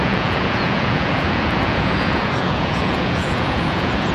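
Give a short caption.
Steady, even rushing noise of Niagara Falls and the churning Niagara River below it.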